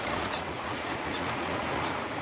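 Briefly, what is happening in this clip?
REO 6x6 army truck's engine and drivetrain running under load, first heard close under the chassis.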